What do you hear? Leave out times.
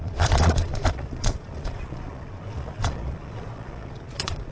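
A bicycle rolling along pavement, heard from a camera mounted on it: a steady low rumble of wind and tyres, with sharp rattles each time it goes over cracks and concrete slab joints.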